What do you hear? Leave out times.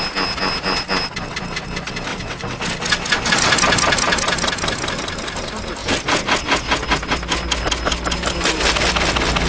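Shortwave radio sounds.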